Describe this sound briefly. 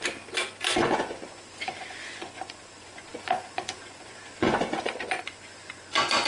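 Clicks and metallic clanks from handling a KitchenAid Artisan stand mixer, its tilt head and beater lifted off, and a spatula knocking and scraping in the stainless steel mixing bowl.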